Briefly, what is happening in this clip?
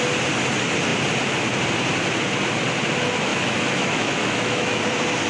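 Steady, loud rushing noise of running machinery.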